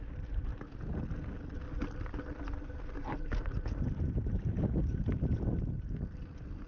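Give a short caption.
Intense Bandit Primer mountain bike riding down a rough dirt and rock trail: a steady rumble of wind buffeting the camera microphone and tyres rolling over dirt, with frequent scattered clicks and rattles as the bike hits bumps.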